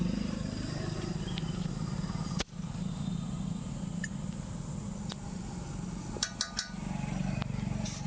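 Steady low hum of an air compressor running while a motorcycle's tubeless tyre is inflated through its valve with an air chuck. The hum cuts out briefly about a third of the way in, and a few sharp clicks follow later.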